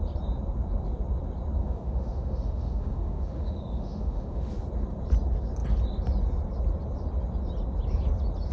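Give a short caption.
Small birds chirping now and then, short high calls scattered through, over a steady low rumble of outdoor background noise.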